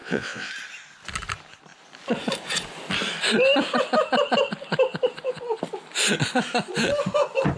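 A man laughing loudly, starting about two seconds in and carrying on in a long run of repeated laughs.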